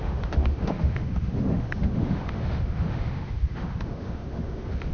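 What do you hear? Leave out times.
Wind rumbling on the camera microphone of a rider on a horse moving at pace over grass, with the horse's hoofbeats and scattered light clicks over it.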